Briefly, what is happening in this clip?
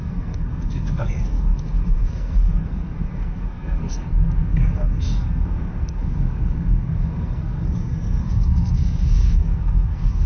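Car cabin noise while driving slowly: a steady low rumble of the engine and the tyres on the road, with a single low thump late on.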